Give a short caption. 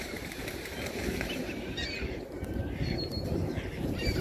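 A flock of gulls calling, several short squawking calls coming one after another, over a steady low rumble.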